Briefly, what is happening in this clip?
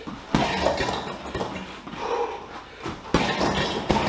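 Boxing-gloved punches landing on a hanging heavy bag in quick combinations: sharp slapping hits.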